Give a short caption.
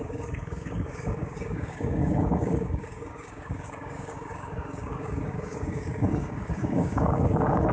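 Engine of a moving two-wheeler running as it rides along.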